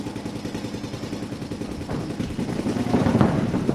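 Paintball markers firing in a rapid, unbroken stream of shots, growing louder near the end.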